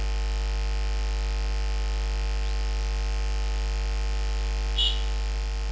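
Steady low electrical mains hum with a ladder of overtones, picked up by the recording setup, with no other sound of note.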